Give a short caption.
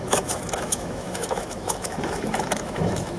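Sharp, irregular clicks and taps from young white doves' beaks and feet as they peck and shuffle about in their nest bowl.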